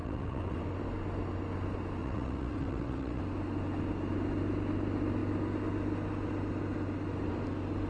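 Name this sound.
motorcycle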